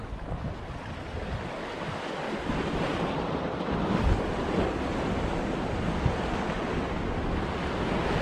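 Sea waves washing against shoreline rocks, the surf swelling louder from about one and a half seconds in, with wind buffeting the microphone.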